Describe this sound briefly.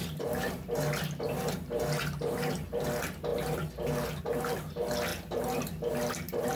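Brastemp BWT12 12 kg top-loading washing machine agitating a wash load: water and clothes slosh in a quick, even churning rhythm over a steady motor hum.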